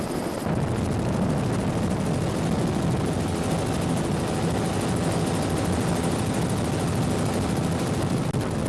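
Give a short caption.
Bell 206 JetRanger helicopter in flight, heard from the front seat with the doors off: steady, loud rotor and turbine noise.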